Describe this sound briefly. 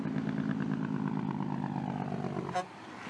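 Heavy diesel truck's Jake brake (compression-release engine brake) firing loudly as it passes, a rapid staccato bark whose pitch falls away.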